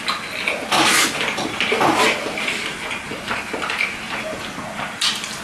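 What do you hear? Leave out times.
Eating sounds.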